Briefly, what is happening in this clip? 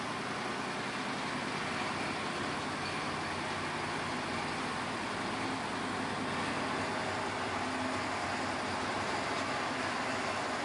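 Stationary single-cylinder diesel engine running steadily with a fast even beat, driving a coal crusher and its conveyor belt through a flat drive belt.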